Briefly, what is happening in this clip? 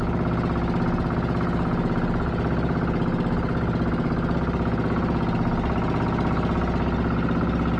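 Small fishing boat's engine running steadily at an even speed, with a low, rapid chugging.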